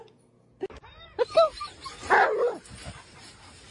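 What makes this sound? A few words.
cat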